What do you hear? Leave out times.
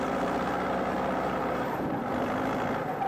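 Zetor tractor's turbocharged diesel engine working hard under load, hauling a loaded trailer through mud. The turbocharger's high whistle rises and falls several times as the revs go up and down.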